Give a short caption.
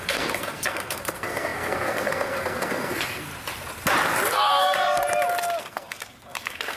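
Skateboard wheels rolling on concrete.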